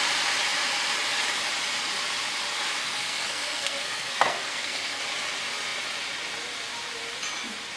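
Diced tomatoes sizzling in hot oil in a stainless steel frying pan of sautéed peppers and onions, stirred with a silicone spoon. The sizzle slowly dies down, and there is one sharp knock about four and a half seconds in.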